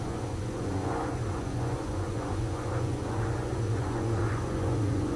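Propeller aircraft engines droning steadily, slowly growing louder as the plane approaches.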